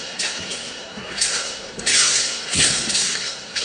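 A thin, flexible wushu broadsword (nandao) blade swishing and snapping through the air in fast cuts. There are about five sharp whip-like swishes, with a dull thump or two from footwork on the carpet.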